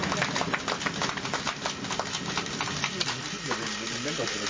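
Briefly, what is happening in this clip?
Spectators in a sports hall clapping and making noise.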